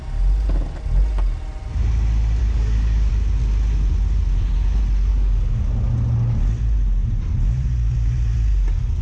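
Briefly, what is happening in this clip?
Open-top 1965 Alfa Romeo Giulia Spider 1600's twin-cam four-cylinder engine pulling the car along the road, under a heavy low rumble of wind and road noise.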